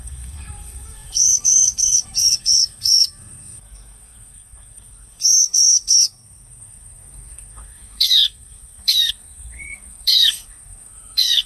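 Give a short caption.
Bar-winged prinia (ciblek) calling.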